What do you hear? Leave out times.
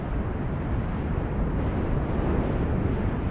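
A steady rushing, rumbling noise with no tune or voice.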